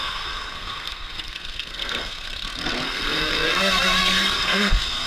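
Motocross bike engine under riding load, heard from the rider's helmet: the pitch holds steady at first, then rises twice as the rider opens the throttle, with a quick rev up and down near the end, over a steady rush of wind noise.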